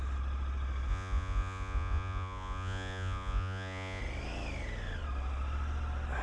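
Motorcycle engine running as the bike rides off, its pitch rising and falling twice between about two and a half and four and a half seconds in, over a steady low rumble.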